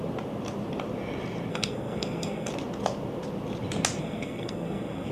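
Irregular small clicks and taps of a metal camera cage and a small screw tool being handled while the cage is fitted to a mirrorless camera body. The loudest click comes about four seconds in.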